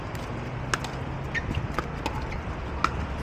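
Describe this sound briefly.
Pickleball rally: paddles striking the hollow plastic ball in a series of sharp pops at uneven spacing, some louder than others, over a steady low rumble.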